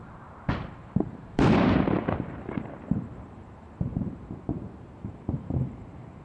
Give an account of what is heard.
Sound effects > Natural elements and explosions
4th July Fireworks
Recording during 4th of July celebrations, sounded kinda like the background of a warzone and came out really cool. Recorded using a Tascam DR-40X
atmosphere, background, background-sound, bombs, fireworks, soundscape, war